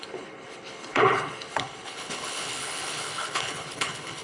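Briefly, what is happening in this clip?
A cloth rubbed by hand over a small metal-putty test piece to polish it: soft rubbing with scattered small ticks.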